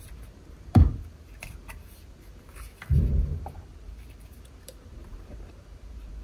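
Plastic handling sounds from an Insta360 Flow smartphone gimbal being turned and unfolded in the hands: a sharp knock about a second in, a duller thud a couple of seconds later, and small scattered plastic clicks and taps.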